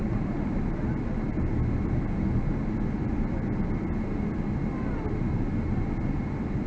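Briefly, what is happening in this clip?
Steady low rumble in an airliner cabin as the jet taxis on the ground, engines at low power.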